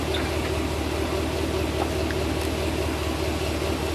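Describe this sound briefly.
Pickup truck driving up a gritty asphalt lane, tyres crackling over loose grit.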